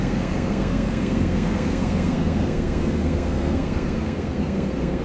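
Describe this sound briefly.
Cabin noise inside a moving LiAZ 5292.21 city bus: the engine and road noise running steadily, with a faint constant whine.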